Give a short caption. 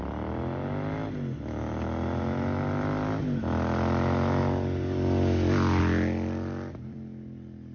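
Royal Enfield Continental GT 650's parallel-twin engine accelerating hard through the gears.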